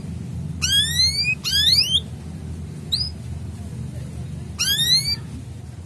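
Male domestic canary giving its 'cuit cuit' call: short bursts of fast, upward-sweeping chirps, five or six bursts about a second or two apart.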